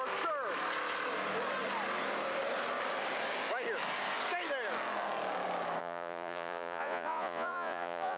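A pack of IMCA Hobby Stock race cars running hard around a dirt oval. Their engine notes drop in pitch as cars go by, once about half a second in and again around four to five seconds in.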